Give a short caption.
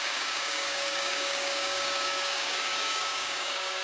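iRobot Roomba 577 robot vacuum running: a steady whirring hiss with a constant whine, and a few light knocks.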